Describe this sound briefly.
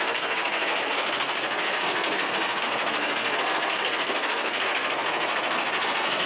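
Vibrating screen of a hooklift-mounted screening plant running steadily, crushed asphalt chunks and grit clattering and rattling across its woven wire mesh deck in a dense, continuous rattle.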